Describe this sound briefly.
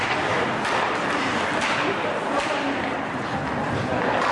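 Ice hockey play in an indoor rink: skates on the ice and sticks and puck knocking, with scattered sharp thuds against the boards, under spectators' indistinct chatter.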